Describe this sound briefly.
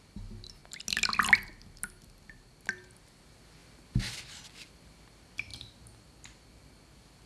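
Raw brined chicken pieces handled wet.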